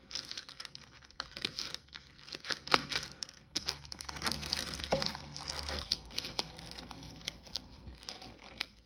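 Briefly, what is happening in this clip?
Tissue paper crinkling and rustling as hands fold and smooth it around a flat package.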